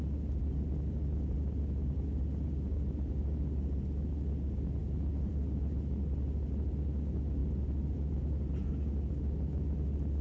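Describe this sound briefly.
Cabin noise of a Sukhoi Superjet 100 in flight: a steady, deep drone of its twin SaM146 turbofan engines and the rushing air, heard from inside the cabin.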